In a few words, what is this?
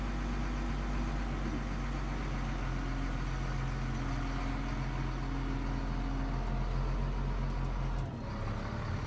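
diesel engine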